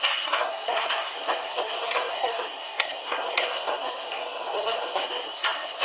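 Cabin noise inside a 300 series Shinkansen train: steady running noise with frequent irregular clicks and knocks.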